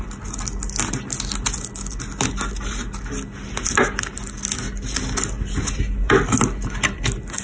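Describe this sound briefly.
Masking tape being pulled, torn and pressed onto a clear plastic turntable dust cover: irregular crackling and tearing with scattered sharp ticks.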